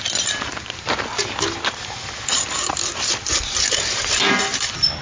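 Hilsa fish being scaled and cut against upright bonti blades: irregular rasping scrapes of fish on steel, with small clicks and knocks.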